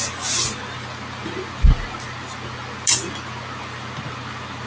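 A single sharp computer mouse click about three seconds in, with a short dull low thump a second before it, over a faint steady low hum.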